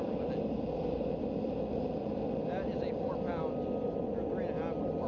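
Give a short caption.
Gas forge burner running with a steady, even roar.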